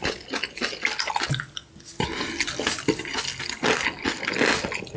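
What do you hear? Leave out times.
Close-miked eating sounds: two people chewing kimchi-wrapped instant noodles, crisp crunches of the napa cabbage kimchi among wet, irregular chewing.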